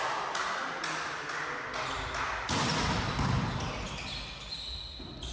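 An indoor volleyball rally: the ball being struck by players' hands and forearms, a string of sharp echoing knocks, the loudest just after two and a half seconds in and again about half a second later.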